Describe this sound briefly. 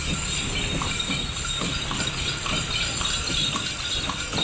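Horse hooves clip-clopping steadily on the road as the horse pulls an open carriage, over a constant rumble and hiss of the moving ride.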